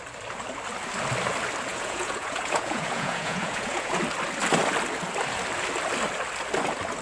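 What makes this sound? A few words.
waves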